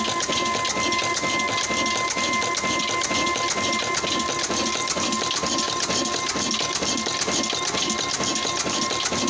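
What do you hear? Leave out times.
Old 26 HP black desi stationary engine with a big flywheel running steadily under load, driving a chakki flour mill: a loud, dense, fast mechanical clatter with a steady high whine over it.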